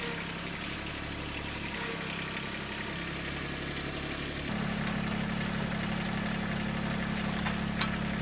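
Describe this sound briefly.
Engine idling steadily.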